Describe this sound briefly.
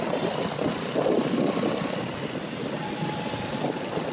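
Small motorcycle engine running as the bike rides along.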